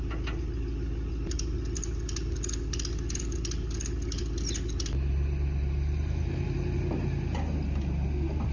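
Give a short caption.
Ram pickup truck's engine idling steadily, its level jumping abruptly a few times.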